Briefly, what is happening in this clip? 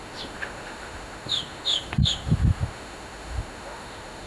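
Bald eagle calling.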